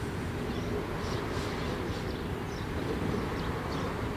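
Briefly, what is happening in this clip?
Distant diesel locomotive of a passing passenger train across the river.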